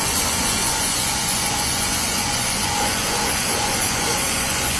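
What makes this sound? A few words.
air hiss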